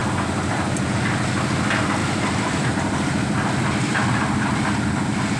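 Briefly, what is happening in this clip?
Engine of a concrete mixer with a lift hopper running steadily at a constant pace and level.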